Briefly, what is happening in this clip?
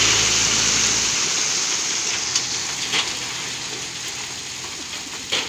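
Load of rock and gravel sliding and tumbling out of a tipped dump truck body in a steady rushing clatter, over the truck's engine running.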